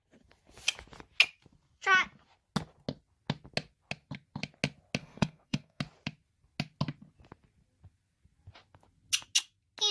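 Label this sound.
toy horse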